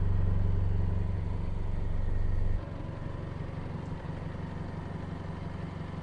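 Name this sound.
car engine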